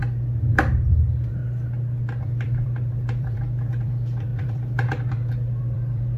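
Scattered light clicks and taps of a screwdriver backing screws out of an MSI GE75 laptop's plastic bottom panel, the sharpest about half a second in, over a steady low hum.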